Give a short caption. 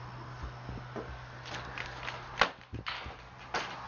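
Old wooden entry door and screen door being handled and opened.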